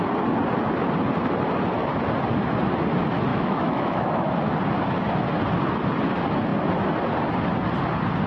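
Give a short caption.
RS-25 liquid-hydrogen/liquid-oxygen rocket engine firing in a static test: a steady, unbroken rush of loud noise that neither rises nor falls.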